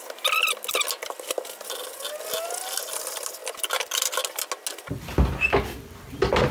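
Handling noise at a wooden workbench: hands moving and pressing a vinyl door panel and a cloth, with scattered clicks, taps and a few faint squeaks, and some duller knocks near the end.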